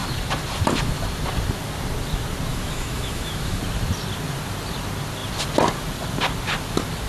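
Scattered sharp knocks of tennis balls being struck and bounced between points, the loudest a single crack about five and a half seconds in.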